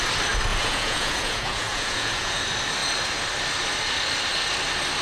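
Steady roar of a gas burner firing under the curry pot.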